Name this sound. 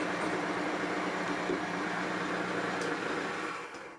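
milling machine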